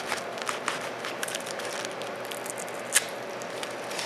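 Kitchen knife cutting through a roll of dried strawberry fruit leather wrapped in plastic cling wrap: crinkling and crackling of the plastic with small clicks, thickest in the first second, and one sharper click about three seconds in. A faint steady hum underneath.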